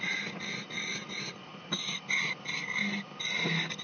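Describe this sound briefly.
Chisel cutting the spinning wood of a goblet blank on a wood lathe: a high scraping squeal that comes in short bursts with brief gaps as the tool touches and lifts.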